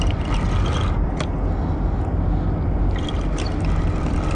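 Spinning reel being cranked to bring in a hooked fish: faint mechanical clicks over a steady low rumble.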